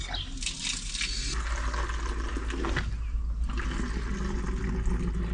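Water running and splashing into a water bottle as it is filled.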